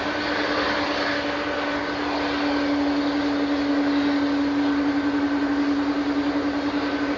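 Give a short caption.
Boeing 777-200 airliner's twin jet engines running at low power as it slows after landing and taxis off the runway.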